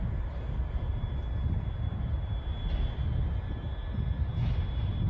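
Class 350 electric multiple unit pulling away from the platform: a steady low rumble with a faint, steady high tone above it.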